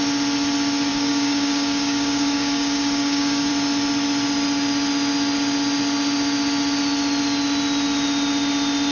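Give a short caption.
Steady low hum with a stack of faint overtones and a light hiss on the Beechcraft Bonanza A36's cockpit audio feed, the engine itself barely coming through.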